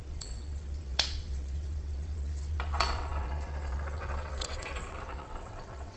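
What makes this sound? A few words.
hum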